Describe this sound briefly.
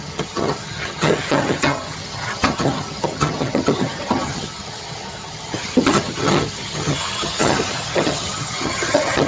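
Vacuum cleaner running steadily, sucking lint and debris out of the inside of an opened tumble dryer, with frequent clatters and knocks as the nozzle and debris hit the cabinet.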